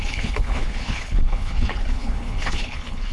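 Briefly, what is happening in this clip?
Sit-on-top kayak being paddled on choppy sea: wind buffeting the microphone in a steady low rumble, with water splashing against the hull and the paddle dipping in short splashes at irregular intervals.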